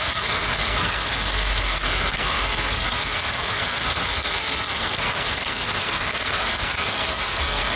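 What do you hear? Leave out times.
Lamb chops sizzling between the hot plates of a Tefal Optigrill Elite contact grill, cooking from frozen: a steady, even hiss with occasional faint crackles.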